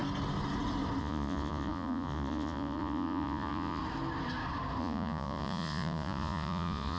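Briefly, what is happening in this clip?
Drift car's engine held high in the revs.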